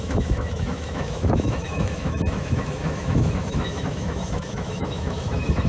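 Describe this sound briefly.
Case 150 steam traction engine working under heavy load pulling a gang plow: a steady hiss of steam and exhaust, with a few sharp louder exhaust beats.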